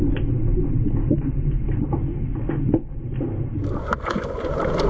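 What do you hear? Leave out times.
Muffled underwater water noise around a submerged camera.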